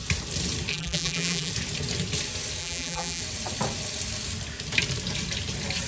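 Kitchen pull-down faucet running into the sink as drumstick (moringa) pods are rinsed under the stream, with a few light knocks from the handling. The water comes on just after the start and shuts off suddenly at the end.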